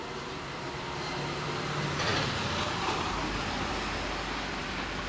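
Street traffic noise: a motor vehicle's engine rumbles past, swelling about a second in and loudest around two seconds in.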